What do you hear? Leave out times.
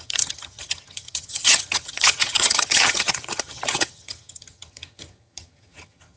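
A trading card pack's wrapper being torn open and crinkled.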